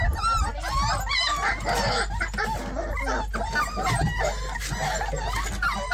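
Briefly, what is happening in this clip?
A litter of three- to four-week-old puppies whining and yelping, many short high calls overlapping one another, with scattered knocks among them.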